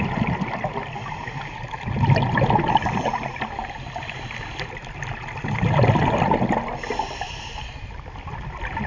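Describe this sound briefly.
Scuba diver breathing through a regulator underwater.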